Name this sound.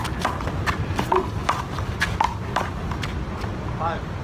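handball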